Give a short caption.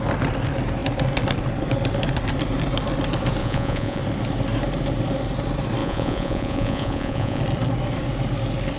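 HO scale model camera train running along its track: a steady electric motor whine and rolling wheels, with faint ticks as the wheels pass over rail joints.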